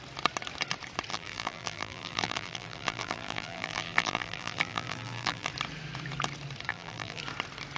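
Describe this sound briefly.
Rain falling steadily, with many sharp drops pattering on a hard surface, and frogs croaking on and off.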